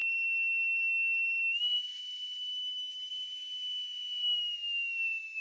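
A single long, high whistled note, steady and pure. It steps up slightly a little over a second in, holds, then slides down near the end.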